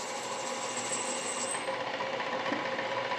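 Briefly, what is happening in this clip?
Milling-machine spindle running steadily as a drill bores a centre hole into a large metal disc.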